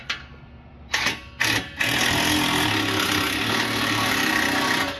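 Power ratchet running a nut down onto a spring-loaded exhaust flange bolt: a few clicks, two short blips about a second in, then a steady run of about three seconds that cuts off near the end.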